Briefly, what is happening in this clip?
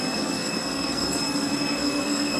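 Rüsch automatic sawing-drilling line running.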